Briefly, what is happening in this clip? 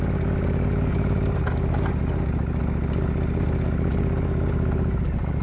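Ducati Multistrada 1200S's V-twin engine running steadily while ridden, heard from on the bike along with road and wind noise.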